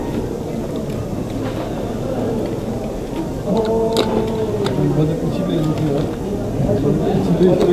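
Indistinct voices of people talking in the background, with the talk growing clearer about halfway through and a single sharp click near the middle.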